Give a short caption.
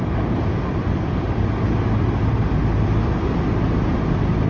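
Steady outdoor roar of surf and wind noise.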